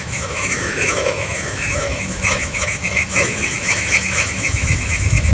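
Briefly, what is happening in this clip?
Pen scratching quickly back and forth on paper, faint, as a small circle is scribbled in.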